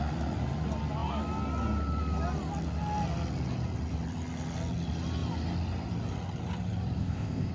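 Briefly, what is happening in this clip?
Engines of compact demolition derby cars running and revving hard in the arena, with a few sharp crashes of cars colliding. A crowd shouting and cheering close by.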